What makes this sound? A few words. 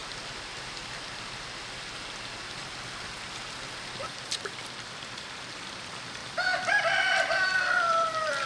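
rooster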